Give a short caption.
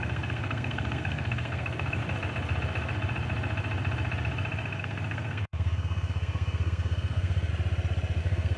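Honda ADV 160's single-cylinder engine idling with a steady high-pitched rattle from the CVT, the 'lagatik' that makes a two-month-old, 800 km scooter noisy.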